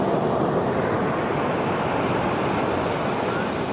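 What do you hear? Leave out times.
Sea surf breaking and washing up a sandy beach close by, a continuous rush of waves and foam.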